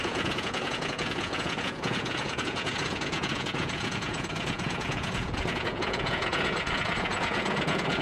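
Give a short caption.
Wooden roller coaster lift hill: the chain and anti-rollback ratchet give a fast, steady mechanical clatter as the train is hauled up the climb.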